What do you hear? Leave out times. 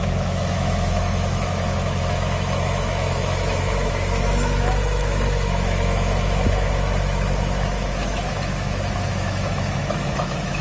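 Heavy diesel engine of earthmoving machinery running steadily, a low even drone.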